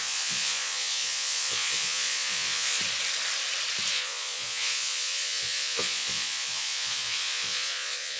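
Vegetables and sauce sizzling in an electric wok while they are stir-fried with a plastic spatula: a steady hiss with scattered light knocks and scrapes of the spatula against the pan.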